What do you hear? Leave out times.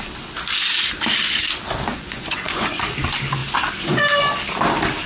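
Clear plastic blister packaging being handled.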